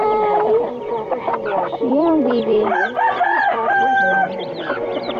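Chickens calling: a rooster crowing near the start, clucking calls a few seconds in, and many short high peeps from chicks throughout.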